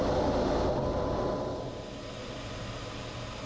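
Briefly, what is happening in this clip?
Laser cutter running while it cuts plywood: a steady machine noise of its fans and air assist, with a few steady humming tones.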